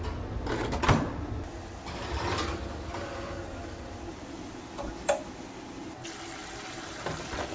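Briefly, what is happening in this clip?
Water from a kitchen tap running and splashing into a stainless-steel sink as a lobster is scrubbed under it with a brush. Scattered knocks of shell on steel sound throughout.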